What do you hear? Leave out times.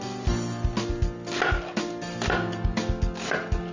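Chef's knife slicing an onion on a wooden cutting board.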